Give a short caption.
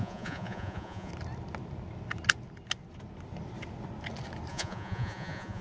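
A screwdriver prying at the crimped metal cover of a push-button combination lock: scattered sharp metallic clicks and light scraping.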